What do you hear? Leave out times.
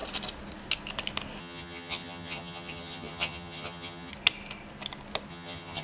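Small plastic clicks and taps as an AA battery is pressed into the PowerUp charger's plastic battery compartment and the cover is fitted back on.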